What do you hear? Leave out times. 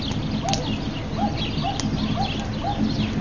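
Small songbirds, sparrows and great tits, chirping in quick short calls throughout, over a steady low hum.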